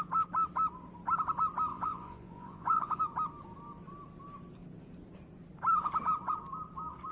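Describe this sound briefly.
Zebra dove (perkutut) cooing: phrases of fast, stuttering coos at a fairly even pitch, the loudest phrases coming several times, with softer cooing in between.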